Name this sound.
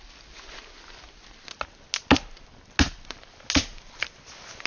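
campfire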